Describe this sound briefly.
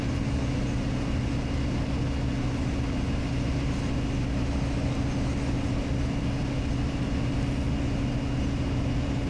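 Cummins ISL diesel engine of a 2008 Gillig Phantom transit bus running steadily at cruising speed, heard from inside the cabin over road noise.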